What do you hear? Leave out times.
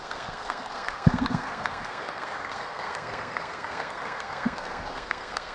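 A hall of parliamentary deputies applauding steadily at the close of a speech. A few dull low thumps near the microphone stand out.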